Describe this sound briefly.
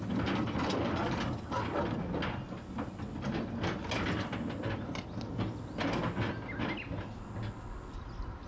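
Small mine-railway train running on its narrow track.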